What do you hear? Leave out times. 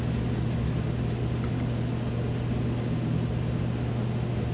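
Steady low hum of a running household appliance, even and unchanging throughout.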